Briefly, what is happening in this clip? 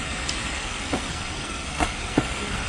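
Railway passenger coaches rolling slowly past along a platform: a steady rumble of wheels on rail, with irregular clunks and knocks as the wheels cross rail joints.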